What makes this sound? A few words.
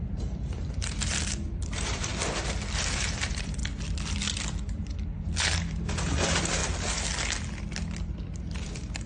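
wood chips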